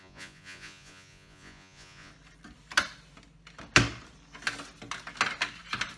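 Scattered clicks and knocks of hands handling wiring and plastic connectors against an LCD TV's sheet-metal chassis: two sharper knocks about three and four seconds in, then a run of lighter clicks.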